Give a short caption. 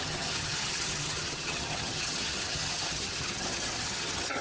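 Wagyu steak strips sizzling steadily on a hot gas grill's grate. Metal tongs click against the grate now and then as the pieces are turned.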